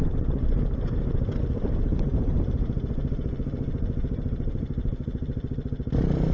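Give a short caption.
Hawk 250 motorcycle engine running under way.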